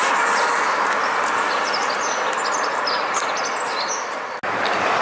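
Street ambience: a steady hum of road traffic with small birds chirping high above it. The sound cuts out abruptly about four seconds in, then the traffic hum resumes a little louder.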